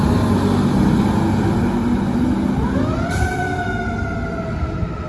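Fire truck's siren wailing as the ladder truck pulls away: its pitch sinks slowly, sweeps up again about two and a half seconds in, then slowly falls, over the low rumble of the truck's engine. The sound grows fainter near the end as the truck moves off.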